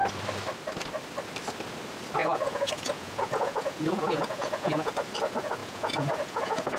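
Metal spoons clicking and scraping against china plates and a bowl during eating, with chewing and mouth sounds; the clicks grow busier from about two and a half seconds in.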